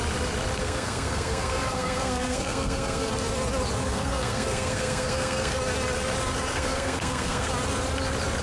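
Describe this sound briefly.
Honey bees buzzing at a hive entrance: a steady hum of many wingbeats, with pitches wavering as individual bees fly close.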